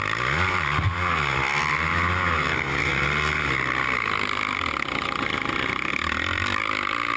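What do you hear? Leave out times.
A four-stroke racing quad's engine heard from on board, revving hard and rising and falling in pitch as it is pushed around the track.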